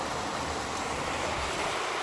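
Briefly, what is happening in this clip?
Small woodland stream running steadily over a little rocky cascade.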